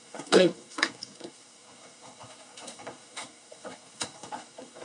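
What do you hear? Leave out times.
Irregular small clicks, taps and knocks of a tool and hands working at a computer motherboard as a socketed ROM chip is pried out.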